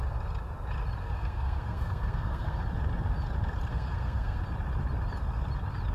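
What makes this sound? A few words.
aircraft engine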